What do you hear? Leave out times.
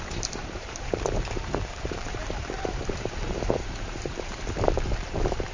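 Steady rain falling, with irregular drops ticking and tapping close by.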